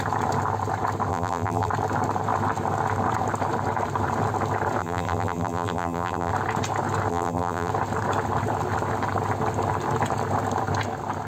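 Water at a rolling boil in a stainless steel pot of pumpkin chunks and potato: steady, dense bubbling with many small pops.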